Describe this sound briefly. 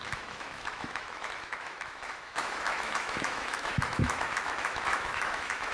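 Audience applauding.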